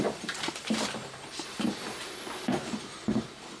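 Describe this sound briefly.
Irregular plastic clicks and taps from an Intel stock CPU cooler being pressed down onto the motherboard, its four push-pins snapping into place.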